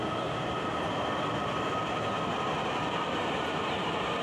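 A DART electric commuter train rolling past the platform: a steady rumble of wheels and running gear, with a faint high whine over it.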